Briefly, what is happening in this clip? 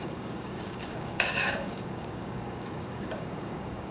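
A spoon stirring through braised oxtails and vegetables in a pot.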